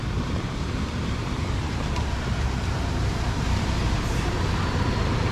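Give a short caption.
Street traffic in the rain: vehicle engines running and passing under a steady hiss.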